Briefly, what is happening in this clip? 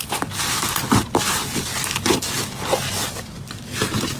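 Hands squeezing and kneading foamy rainbow slime, giving an irregular run of short, sharp wet crackles and pops as trapped air bursts.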